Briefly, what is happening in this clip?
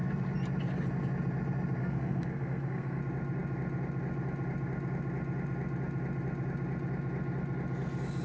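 EMD SW9 switcher locomotive's 12-cylinder EMD 567B diesel running loudly as it moves past.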